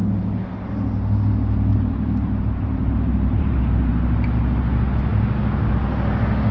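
Motor vehicle engine running steadily, a low hum that dips briefly about half a second in and then holds.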